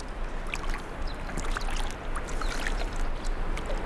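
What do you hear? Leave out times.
Shallow river water sloshing and trickling around a large flathead catfish held by the tail in the current while it recovers before release.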